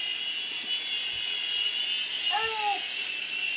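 Micro RC helicopter's small electric motors and rotor whining steadily at a high pitch, the pitch wavering slightly as it flies. A child gives a short call about two and a half seconds in.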